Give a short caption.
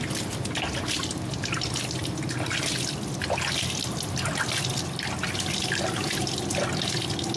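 Hand-splashed water being poured over a baby monkey during a bath, running and dripping back into a plastic basin.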